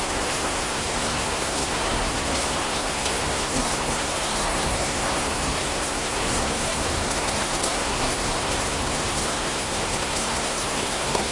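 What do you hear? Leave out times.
Steady rain falling, an even hiss dense with fine drop ticks.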